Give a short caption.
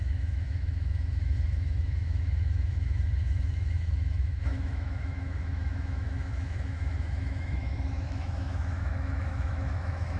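Amtrak passenger cars rolling past close by: a steady, loud rumble and clatter of steel wheels on the rails.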